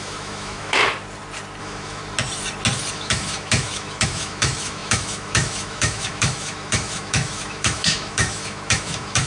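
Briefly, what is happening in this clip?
Sharpening stones of a Wicked Edge guided sharpener being stroked along the edge of a clamped steel knife blade.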